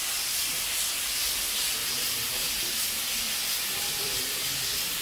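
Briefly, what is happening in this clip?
Steady hiss of steam jetting from the bent nozzles of a replica Heron's ball (aeolipile) spinning fast on its boiler; the escaping steam is what drives the ball round by recoil.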